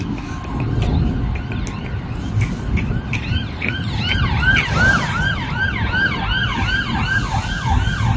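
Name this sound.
siren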